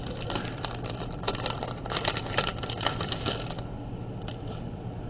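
Plastic wrapping on a replacement laptop battery crinkling and rustling as it is handled, busy for about four seconds and then dying down, over a steady low hum.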